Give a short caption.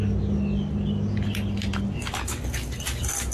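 Scattered clicks and knocks of a stroller's plastic rear-wheel housing and frame being handled.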